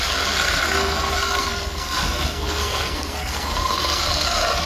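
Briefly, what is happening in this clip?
Small electric motor and gears of a Redcat Gen 8 RC crawler whining faintly as it drives over the forest floor.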